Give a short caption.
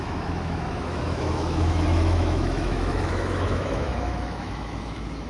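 A motor vehicle passing on the road.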